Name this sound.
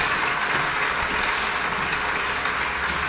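applause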